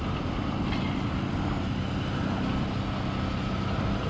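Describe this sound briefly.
John Deere tractor's diesel engine running steadily under load as it pulls a Claas round baler through the hay.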